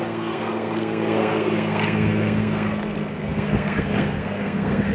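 A boat's motor running steadily off across the water, a low hum with a few evenly spaced pitches above it, swelling slightly in the middle.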